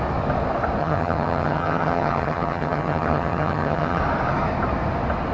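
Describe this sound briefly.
Lorry cab interior on the move: steady engine and road noise.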